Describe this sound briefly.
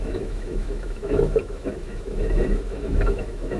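Water splashing and gurgling along the hull of a Sunfish sailboat under way, coming in uneven surges, over a low steady rumble.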